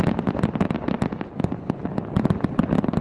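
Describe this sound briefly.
Aerial fireworks shells bursting in rapid, overlapping succession.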